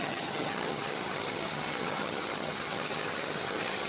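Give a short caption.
Steady industrial workshop machinery noise, a broad mechanical rumble and hiss.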